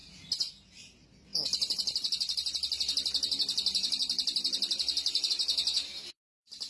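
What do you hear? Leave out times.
A Fischer's lovebird singing a long, rapid, high-pitched chattering trill (ngekek) with phrases copied from the cililin.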